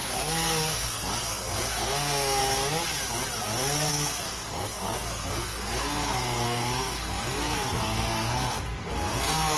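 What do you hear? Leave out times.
Chainsaw engine revving up and down over and over as it cuts up cut magnolia limbs.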